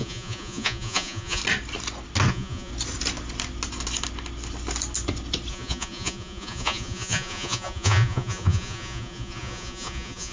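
Baseball trading cards being handled and flipped through by hand: scattered light clicks and taps of cards against each other and the table, the loudest a knock a little over two seconds in and another near the end, over a faint steady hum.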